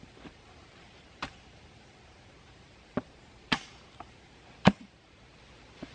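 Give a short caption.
Small hatchet chopping into the lower end of a wooden stick held upright on a stump, tapering it to a point for a stake: a dozen or so sharp, irregularly spaced strikes.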